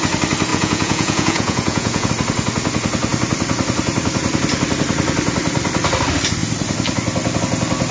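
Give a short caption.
Small single-cylinder engine of a homemade go-kart running as the kart is driven, its pitch rising and falling with the throttle.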